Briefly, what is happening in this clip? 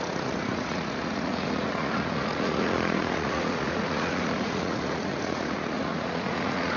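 A field of Honda-engined quarter midget race cars running laps on a small oval, their small single-cylinder engines buzzing steadily together.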